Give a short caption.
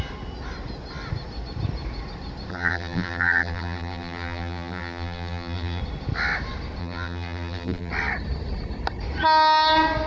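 Crows cawing repeatedly over the low rumble of an approaching train.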